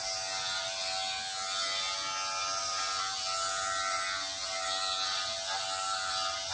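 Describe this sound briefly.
Electric shaver running with a steady buzzing hum as it is passed over a man's head, shaving it bald.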